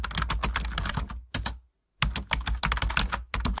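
Ballpoint pen writing numbers on paper, sped up, so the pen strokes come as a rapid run of scratches and taps. There is a brief silent break just before the middle.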